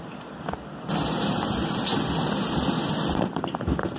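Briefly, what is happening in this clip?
Scattered sharp clicks and clatters of steel dog-food bowls and dry kibble as dogs are fed.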